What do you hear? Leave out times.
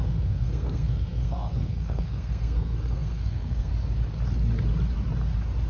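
Outdoor summer ambience: a steady high insect drone over a low rumble of wind on the microphone.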